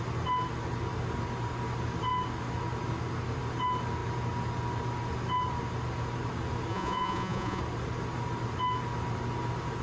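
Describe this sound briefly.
Elevator car descending steadily with a low hum and a thin steady whine.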